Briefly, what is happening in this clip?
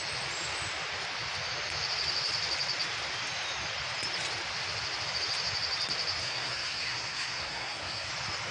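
Outdoor field ambience.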